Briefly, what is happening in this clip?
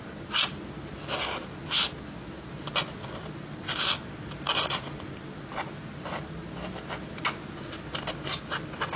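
Small metal scissor tips scraping and prying pressed eyeshadow out of a plastic palette's pans: irregular sharp clicks and scratches as the powder cake cracks and crumbles.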